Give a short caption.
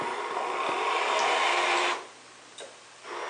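Aries TR3200 sewer camera crawler's electric drive motors whirring as it drives and turns, in stop-and-start spells.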